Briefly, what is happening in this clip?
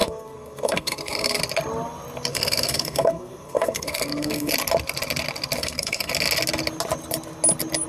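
Small metal parts and tools clicking and clinking against the soldering station's metal housing as it is put back together.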